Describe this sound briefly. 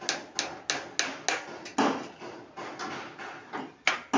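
Hammer tapping a small punch into a thin polished steel sheet, tracing dotted decorative lines for a truck panel.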